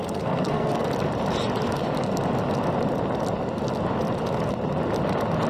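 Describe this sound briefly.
Strong storm wind blowing over the microphone.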